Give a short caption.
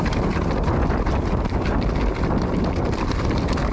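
Mountain bike rolling down a rocky trail: a steady rattle of tyres, chain and frame over stones, with many small clicks and knocks. Wind buffets the action camera's microphone throughout.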